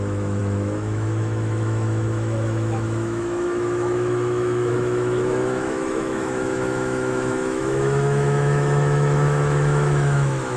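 Small boat's motor running at low speed, a steady hum that shifts slightly in pitch several times as the speed is changed and drops away near the end.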